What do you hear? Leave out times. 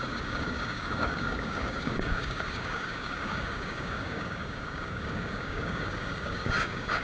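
Water rushing and splashing along the hulls of a Minicat Guppy catamaran under sail in shallow surf, a steady wash of noise with a few brief splashes.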